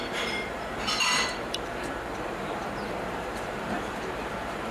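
Glass or crockery clinking once, loud and short with a brief ring, just under one and a half seconds in, with a fainter clink about half a second in, over a steady background murmur.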